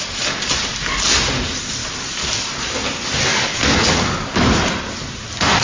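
A large cardboard shipping box being opened: a utility knife runs along the packing tape, then the stiff cardboard lid and flaps are pulled back with rustling and scraping, and three loud thumps as the panels hit and fold.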